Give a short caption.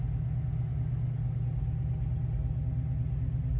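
1961 Ford Ranchero's engine idling steadily.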